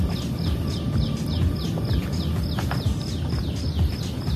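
An animal chirping: a high note falling in pitch, repeated evenly about four times a second, over a low steady rumble. A faint click comes about two and a half seconds in.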